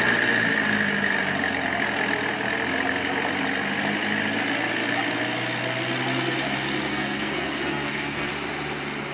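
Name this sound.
armoured car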